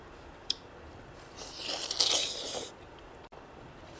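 Close-miked eating sounds: a small click about half a second in, then a crackly crunching, tearing burst lasting about a second, as fried food is bitten and pulled apart.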